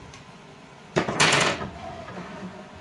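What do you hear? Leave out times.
Wooden boards being handled on a workbench: a few light taps.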